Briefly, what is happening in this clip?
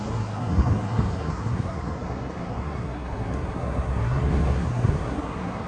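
Road traffic on a multi-lane road: a steady wash of cars and SUVs passing.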